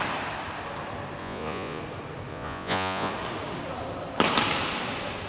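Three sharp knocks ring out through a large, echoing sports hall: one just after the start, one about two and a half seconds in, and the loudest about four seconds in. Faint voices are heard underneath.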